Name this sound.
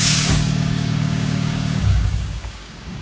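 motor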